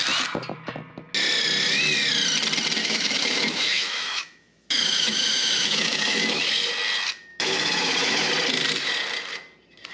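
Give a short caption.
Cordless drill boring holes through metal.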